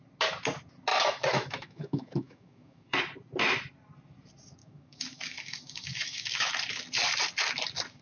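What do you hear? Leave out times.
Upper Deck hockey card packs being handled: a run of short, sharp crinkles and taps as packs come out of the box and are stacked on a glass counter.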